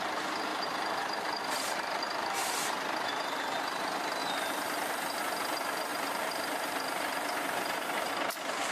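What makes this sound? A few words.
train engine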